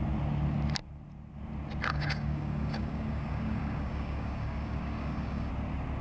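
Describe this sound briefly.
John Deere tractor engine running under steady load, driving a Seppi flail mulcher through dry grass, with a continuous drone.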